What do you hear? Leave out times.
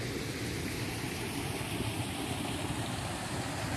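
Shallow river water running over rocks and small cascades: a steady rushing.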